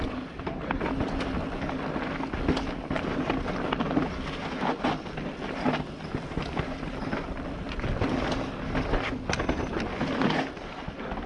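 Mountain bike riding fast down a rough dirt forest trail, heard from a helmet camera: tyres rumbling over dirt and roots with frequent knocks and rattles from the bike, over wind on the microphone.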